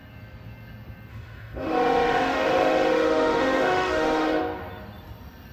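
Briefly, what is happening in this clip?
Approaching BNSF freight train's diesel locomotive horn.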